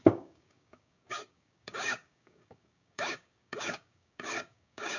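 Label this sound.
hand file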